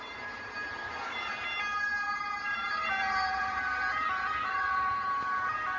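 Siren of a Fiat Ducato ambulance, its steady tones switching between pitches. It grows louder as the ambulance draws near and passes, about halfway through.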